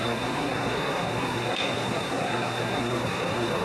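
Steady low room hum of a lab with a single light click a little under two seconds in, from micropipetting master mix into a small plastic tube.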